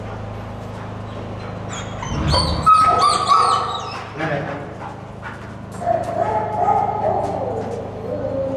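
A shepherd dog whining and yelping, loudest about two and a half to three and a half seconds in, then further drawn-out wavering whines. A steady low hum runs underneath.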